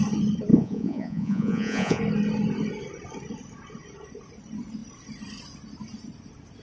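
A steady engine hum from a nearby vehicle runs for about three seconds, then dies away. A single sharp knock comes just under a second in. After that only faint, scattered knife work on the fruit is heard.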